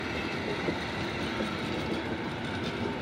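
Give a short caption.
Old wooden railway passenger coaches rolling past on the rails: a steady rolling rumble of wheels on track with a few faint ticks.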